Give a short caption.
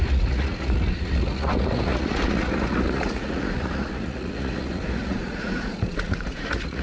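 Santa Cruz Bronson mountain bike riding down a rocky technical trail: tyres rolling and scrabbling over dirt and rock, with the bike rattling and knocking over frequent impacts.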